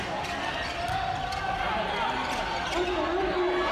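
A volleyball being struck several times in a rally, sharp hand-on-ball hits ringing in a large hall, over spectators' voices shouting and chanting.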